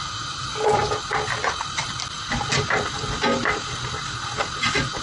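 Chopped onions tipped from a glass bowl into a pot of cooking oil and stirred with a silicone spatula: a run of irregular light clicks and taps of bowl and spatula against the pot.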